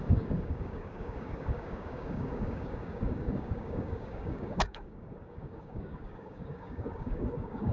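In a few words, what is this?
road traffic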